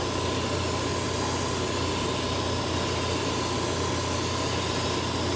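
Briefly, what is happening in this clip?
Airbrush spraying solvent-based paint with a steady hiss over the hum of a spray-area ventilation fan.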